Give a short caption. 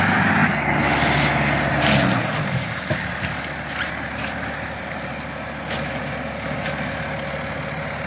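Rice combine harvester's engine running steadily.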